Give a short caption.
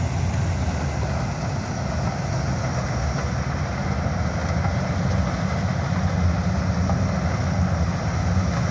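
Yanmar HS2000 sugarcane harvester running steadily under load as it cuts cane and loads it into a truck alongside, a heavy, even drone of engine and machinery.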